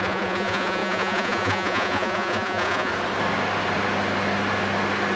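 Steady engine drone over street traffic noise, with a short high beep right at the start.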